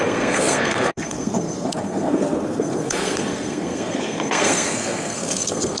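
Firecrackers going off around the street, a scatter of short sharp cracks with one louder bang at about four and a half seconds.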